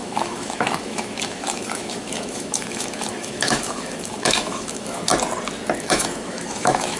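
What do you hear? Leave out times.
A utensil stirring thick sourdough starter of flour and water in a glass jar.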